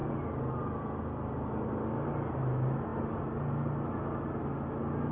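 ATV engine running steadily at low speed in low range as the quad rolls slowly along the trail, with a low, even hum that wavers slightly in pitch.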